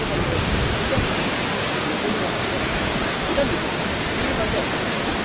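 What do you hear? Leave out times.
Jog Falls' water plunging over a rock edge into its gorge: a steady rush of falling water and spray.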